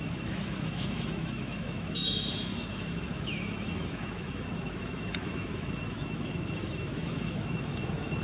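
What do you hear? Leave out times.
Steady low outdoor rumble with a faint, steady high-pitched whine over it, and a few brief high chirps.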